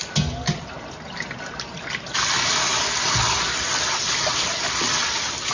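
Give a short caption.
Kitchen tap running into a stainless steel bowl in a steel sink while boiled surichwi leaves are rinsed by hand in it.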